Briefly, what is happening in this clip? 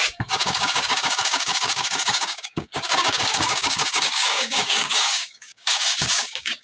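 Wooden bed-frame edge being rubbed by hand, most likely with sandpaper, in quick back-and-forth strokes.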